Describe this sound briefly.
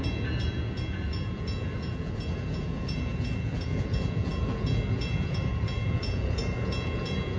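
Amtrak ACS-64 electric locomotive sounding its horn as it approaches and passes through a grade crossing.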